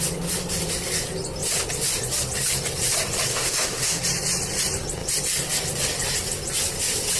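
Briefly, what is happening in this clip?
Short stiff straw broom sweeping the ground in quick, repeated scratchy strokes, faint.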